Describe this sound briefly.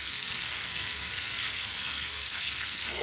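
Tap water from a pull-down kitchen faucet running steadily and splashing into a stainless steel sink and its disposal drain.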